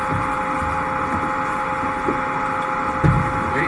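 Steady background hiss with a faint hum of two steady tones, the room noise of the capsule cabin, with a few faint low murmurs of voices.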